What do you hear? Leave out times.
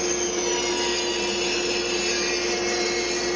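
A few light knocks of wood being handled.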